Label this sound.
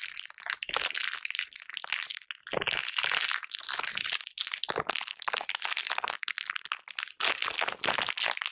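bubble wrap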